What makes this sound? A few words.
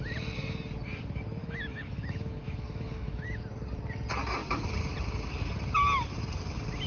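black swan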